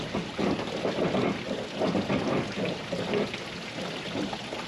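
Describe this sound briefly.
Knife blade shaving thin curls off a wooden stick to make a feather stick: repeated irregular scraping strokes, over a steady hiss.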